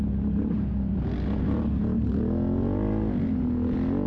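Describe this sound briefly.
Can-Am ATV engine running under way off-road.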